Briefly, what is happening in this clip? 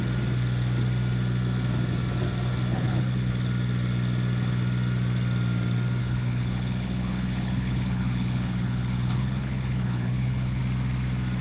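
Kubota BX1850 compact tractor's three-cylinder diesel engine running steadily.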